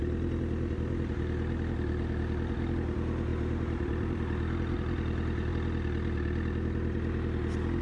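Motorcycle engine running steadily at an even, low engine speed while riding.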